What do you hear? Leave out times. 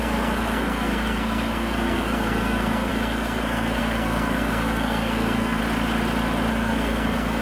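John Deere 317 lawn tractor engine running steadily at constant speed, driving its front-mounted snowblower as it throws snow.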